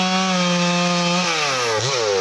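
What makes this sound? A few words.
chainsaw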